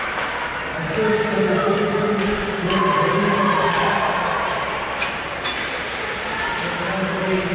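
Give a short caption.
An amplified voice over the arena's public-address system echoing around the rink, likely the goal announcement. A few sharp clicks, such as sticks or the puck on the ice, sound during it.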